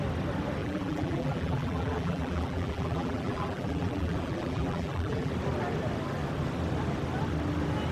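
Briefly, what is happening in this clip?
Busy city street at an intersection: a steady bed of traffic noise from cars passing and waiting, mixed with the voices of pedestrians standing around.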